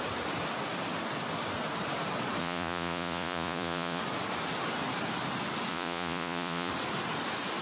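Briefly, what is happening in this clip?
Swollen, muddy floodwater rushing down a river channel in a rainstorm flash flood.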